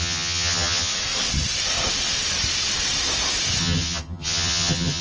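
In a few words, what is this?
spray gun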